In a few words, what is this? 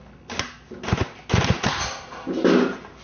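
rubber band gun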